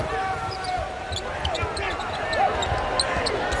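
A basketball being dribbled on a hardwood court, with sneakers squeaking and players' voices calling out on the floor.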